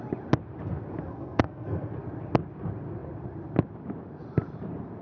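Aerial fireworks shells bursting: five sharp bangs about a second apart over steady background noise.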